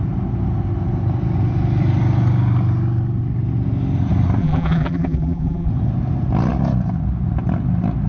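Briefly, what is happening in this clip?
Steady road and engine noise inside a car moving at freeway speed.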